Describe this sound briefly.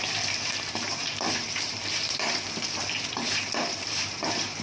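Tempering of mustard seeds, lentils, cashews, chillies and curry leaves sizzling in hot oil in a stainless steel kadai.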